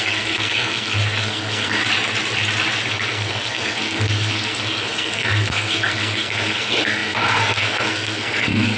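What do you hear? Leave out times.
Steady bubbling hiss of a pan of sardines and water spinach (kangkong) boiling, beside a pan of chicken frying on a gas stove, with a few short clicks of a spatula against the pan as it is stirred.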